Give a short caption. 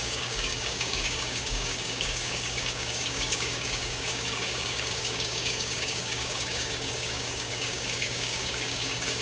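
GE GTW720BSN0WS top-load washer running, with water streaming steadily in the tub over a constant low hum.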